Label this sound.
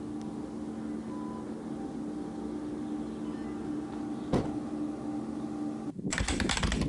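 machine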